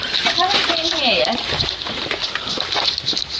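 Indistinct voices of people nearby, with scattered light clicks and short high ticks.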